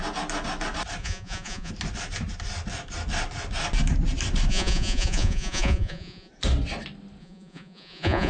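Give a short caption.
Small pieces of wood being sanded by hand.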